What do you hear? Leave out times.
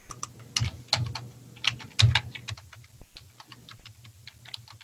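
Typing on a computer keyboard.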